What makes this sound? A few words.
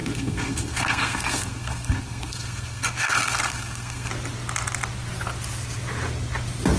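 vacuum cleaner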